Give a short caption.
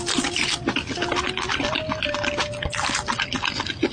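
Close-miked biting and chewing of a large glazed sausage: many irregular crisp crunches and wet chewing.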